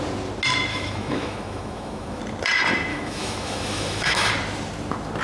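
Steel pliers and a screwdriver clinking against a steering knuckle as the wheel-bearing circlip is worked out of its groove: four sharp metallic clinks with a short ring, about one every second and a half.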